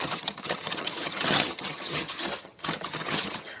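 Mailer bag crinkling and rustling as it is pulled and torn open by hand, loudest about one and a half seconds in.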